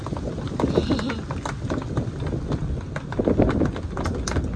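Strong thunderstorm wind gusting across the microphone, a heavy rumble that swells and eases, with scattered sharp ticks throughout.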